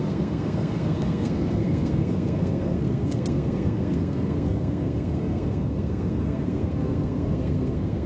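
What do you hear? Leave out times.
Airbus A319 twin jet engines heard from inside the cabin.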